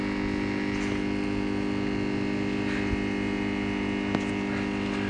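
A steady hum of several held tones, with a faint quick pulsing beneath it, and one faint click about four seconds in.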